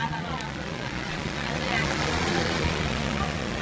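Motor vehicle engine running close by, its noise swelling to a peak about two to three seconds in and easing off, over a steady low hum, with voices nearby.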